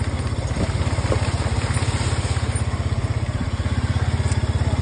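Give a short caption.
ATV engine running steadily under way, a low drone heard from the rider's seat that eases off briefly a couple of times.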